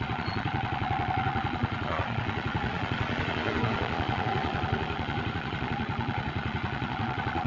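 Motorcycle engine idling steadily, with a fast, even beat of firing pulses.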